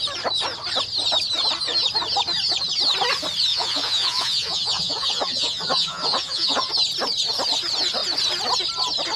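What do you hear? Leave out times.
Chickens calling continuously, many high, rapid peeps overlapping into a steady chorus.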